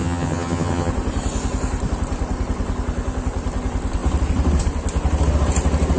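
Motorcycle engine running with a steady, rapid pulse as the bike rides along, heard from on board. The engine gets louder about two-thirds of the way through.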